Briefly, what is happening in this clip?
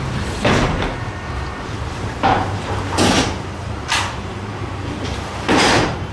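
Knocks and thuds from a person climbing in through a window hatch and moving about.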